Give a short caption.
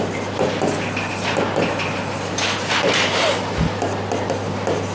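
Handwriting: a writing tool making irregular taps and short scratching strokes throughout, over a steady low electrical hum.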